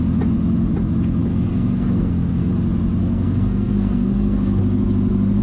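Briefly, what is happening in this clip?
Engine of an FJ40-based off-road trial buggy running at low revs, heard from inside its open cage.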